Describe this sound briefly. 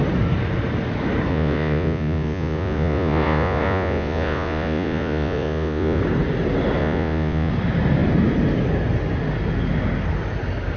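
Boeing 737-700's twin CFM56-7B turbofan engines at takeoff thrust during the takeoff roll: a steady, heavy rushing jet noise.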